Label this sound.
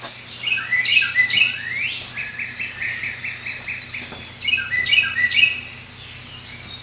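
bird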